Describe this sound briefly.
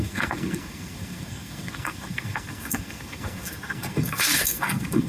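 Great Danes' paws and claws clicking and thudding on a wooden deck.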